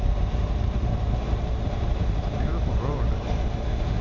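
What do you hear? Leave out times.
BMW R1200 GS Adventure's boxer-twin engine running at a steady cruising speed, its pitch holding level throughout.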